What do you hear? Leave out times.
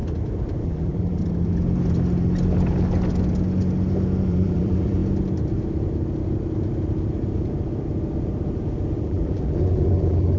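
MAN LE280B 4x4 truck's diesel engine running steadily while driving.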